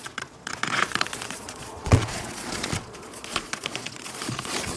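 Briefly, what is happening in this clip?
Cardboard box being torn open by hand and plastic bubble wrap crinkling and rustling as it is handled, in irregular bursts with a couple of short quieter pauses.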